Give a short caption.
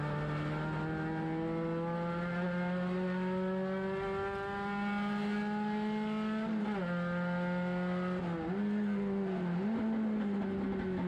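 Volkswagen Gol race car's engine heard from inside the car, running hard at high revs. Its pitch climbs slowly as the car accelerates and drops sharply several times at gear changes and lifts for corners.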